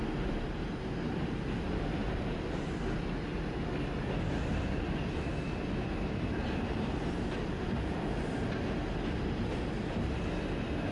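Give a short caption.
R142 subway train running at speed through the tunnel, heard from inside the car: a steady rumble of wheels on rail.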